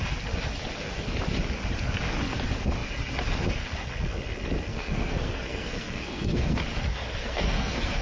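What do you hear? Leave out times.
Mountain bike rolling down a dirt trail: tyre noise on dirt and rocks with frequent knocks and rattles from the bike over bumps, and wind on the camera microphone.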